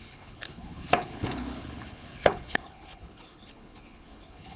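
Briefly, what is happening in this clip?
A kitchen knife peeling sweet potato and taro root by hand: irregular sharp scrapes and clicks of the blade, some in quick clusters, with knocks on a wooden chopping board.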